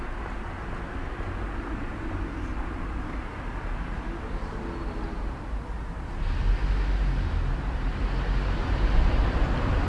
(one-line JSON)
{"title": "berlin: friedelstraße - the city, the country & me: night-time ambience", "date": "2014-02-27 00:22:00", "description": "night owls, waitress of a café securing the tables and chairs outside with cables, cars passing by\nthe city, the country & me: february 27, 2014", "latitude": "52.49", "longitude": "13.43", "altitude": "46", "timezone": "Europe/Berlin"}